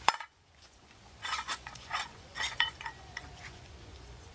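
A metal muffin tin set down with a sharp clack on concrete, then several short clinks and rattles as a dog noses tennis balls out of its cups to reach the treats hidden beneath them.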